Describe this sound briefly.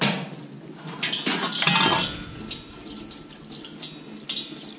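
Water spraying from a hose-mounted spray nozzle onto stainless steel milking-machine parts and into a stainless steel sink, a lukewarm rinse to get the milk off before washing with soap.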